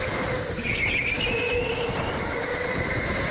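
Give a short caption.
Electric go-kart at racing speed: its motor whines, rising and falling in pitch as it speeds up and slows, over a constant rumble from the kart on the concrete floor. Its tyres squeal briefly, again and again, as it is thrown through the corners.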